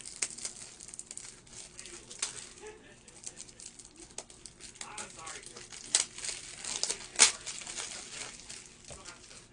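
Crinkling and rustling of trading-card packaging being handled, with scattered sharp clicks and snaps, the loudest about seven seconds in.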